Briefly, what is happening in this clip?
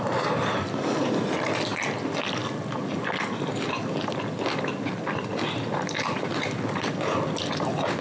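Two people eating fried rice and chilli chicken by hand from metal plates: close-up chewing and wet mouth sounds mixed with squishing of rice and many irregular sharp clicks and smacks.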